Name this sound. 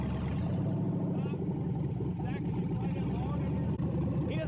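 buggy engine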